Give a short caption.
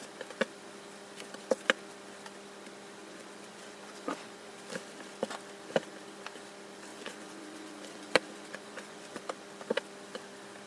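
Scrunchies being handled and set down while they are sorted, with many short, irregular light taps and fabric rustles. A steady low hum runs underneath.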